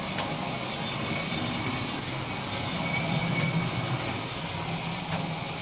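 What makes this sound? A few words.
sawmill carriage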